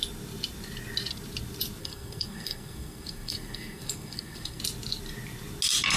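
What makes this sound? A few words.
hose clamp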